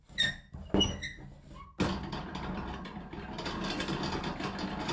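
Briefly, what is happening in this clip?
Restored 1890s hand-cranked potato peeler being turned: a few sharp metallic clinks that ring briefly.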